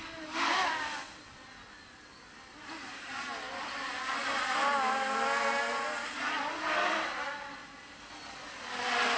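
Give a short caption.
Quadcopter's four Avroto 770kv brushless motors and propellers whining on a 4S battery, the pitch rising and falling as the throttle changes. There are several loud surges where the pitch climbs sharply, between quieter steadier hovering stretches.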